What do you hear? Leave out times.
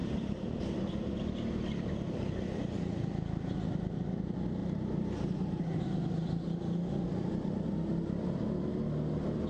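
Go-kart engine running hard, its pitch rising and falling as the kart speeds up and slows.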